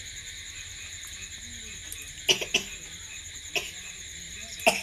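Crickets chirping steadily in a fast pulsing trill, broken by four short sharp sounds in the second half, the loudest near the end.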